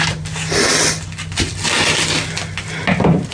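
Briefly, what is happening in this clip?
Scissors cutting through a paper mailing envelope, with paper crinkling and rustling as it is handled and pulled open: irregular snips and crackles.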